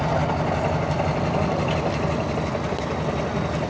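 Three-axle off-road trial truck's diesel engine running steadily as the truck crawls at walking pace over a steep dirt mound. There is a single sharp click about three seconds in.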